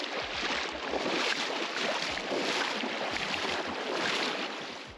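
Rushing, splashing river water close by as a person wades through it, with faint low thumps underneath. The water noise fades about five seconds in.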